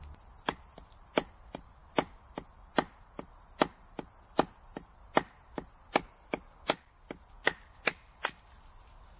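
A wooden baton striking a carved wooden wedge driven into the top of an upright log to split firewood: about twenty sharp wood-on-wood knocks, roughly two and a half a second, starting about half a second in and stopping about eight and a half seconds in.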